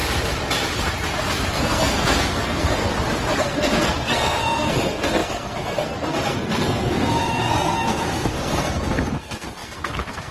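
Passenger express train running, heard from an open coach doorway: a loud, rough rumble of wheels on the rails. The noise drops suddenly about nine seconds in, and a faint high tone comes and goes twice.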